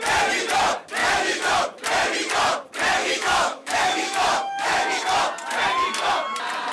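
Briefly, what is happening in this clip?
A crowd of football fans celebrating a goal.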